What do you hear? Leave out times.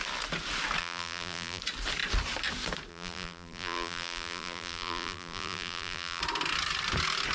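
Mountain bike rolling over a trail of dry fallen leaves: the tyres crackle and rustle through the leaf litter.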